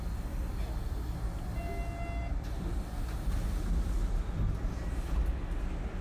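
Onboard sound of a Hanshin 9000-series electric train: a steady low rumble, with a short steady tone about one and a half seconds in.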